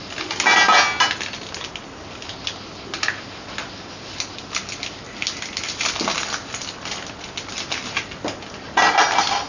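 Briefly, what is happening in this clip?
Small plastic biscuit wrappers crinkling as they are torn open.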